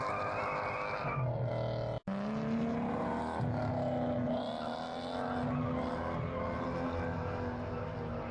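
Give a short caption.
Toyota Mark II drift car held at high revs while its tyres squeal and skid through a drift, the engine note wavering up and down with the throttle.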